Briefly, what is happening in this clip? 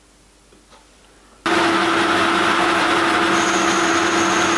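Metal lathe running steadily while a tool cuts an o-ring groove in the dome cover, with a high whine from the cut.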